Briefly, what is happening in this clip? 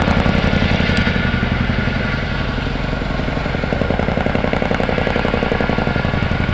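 Loud, steady engine noise with a deep rumble and several steady tones over it, swelling slightly a few times.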